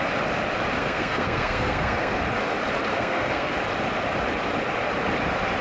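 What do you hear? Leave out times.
Seaside wind and sea wash, a steady hiss of water.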